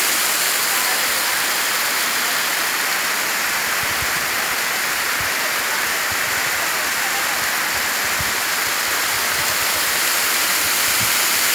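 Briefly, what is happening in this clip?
Small waterfall.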